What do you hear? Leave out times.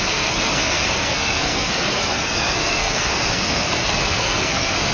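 Creek water rushing over a rocky streambed below a stepped waterfall: a steady, even rush of flowing water.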